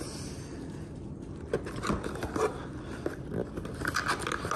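Cardboard trading-card hobby box being handled and its top flap opened: scattered light clicks and scrapes, with a short crackly rustle of card stock near the end.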